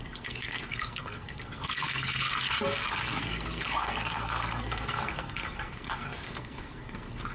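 Warm milk gelatin mixture being poured from an enamel mug into a glass baking dish: a soft splashing pour that swells about one and a half seconds in and tapers off, with a few small clicks.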